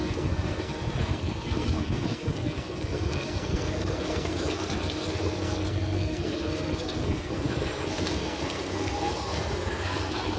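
Atomic Barbwire radio-controlled speedboat with a brushless motor running fast across the water: the steady motor sound mixed with the hiss and splash of spray off the hull as it turns.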